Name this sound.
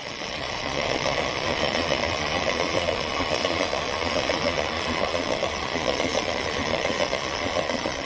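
train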